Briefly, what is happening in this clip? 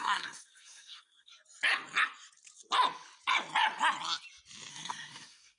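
Rottweiler puppy barking in quick runs of three or four high, sharp barks, again and again, with short pauses between runs.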